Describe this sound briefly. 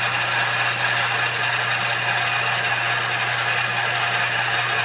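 Small multi-purpose benchtop lathe running steadily under power while the cutting tool takes a 20-thousandths-inch cut, fed by hand at the carriage handwheel.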